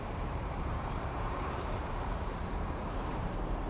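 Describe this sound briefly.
Road traffic: a steady low rumble of engines and tyres, echoing under a concrete flyover.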